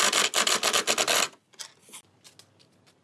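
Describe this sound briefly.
Cordless drill driving screws into pine boards in several runs.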